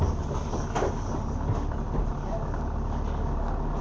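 Double-decker bus's diesel engine idling while the bus stands still, a steady low rumble heard from inside the upper deck, with one short click about a second in.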